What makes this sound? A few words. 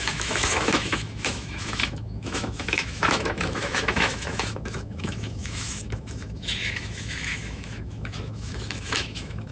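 paper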